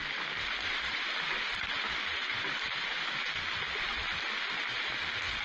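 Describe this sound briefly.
Steady rain falling: an even hiss with scattered raindrop ticks, a few of them sharper and louder than the rest.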